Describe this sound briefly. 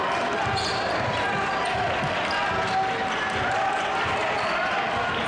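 Live game sound in a gym: many overlapping voices from the crowd and players, talking and shouting, with a basketball bouncing on the court.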